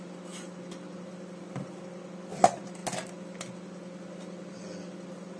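A bowl lifted out of a microwave oven and set down on the kitchen worktop: one sharp clack a little under two and a half seconds in, then a couple of lighter knocks, over a steady low hum.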